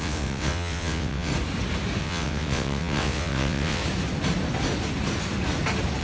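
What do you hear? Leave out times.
A RORO freight train of loaded lorries on low flat wagons running steadily past, its wagon wheels clicking over the rail joints.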